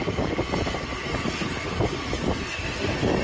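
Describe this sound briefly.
Aircraft engine running nearby, a loud, steady rush with a fluttering low end.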